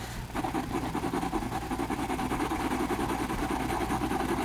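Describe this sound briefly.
Grey colored pencil shading on paper in a spiral drawing pad.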